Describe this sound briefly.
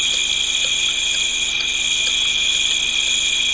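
Steady night chorus of insects, an unbroken high-pitched shrilling that holds the same pitch throughout.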